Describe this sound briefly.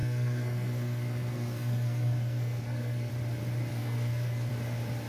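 Small motorboat's engine running steadily with the boat under way.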